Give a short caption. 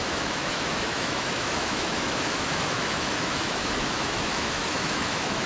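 A small waterfall in a rocky creek, water pouring steeply down between large boulders: a loud, steady rush of water.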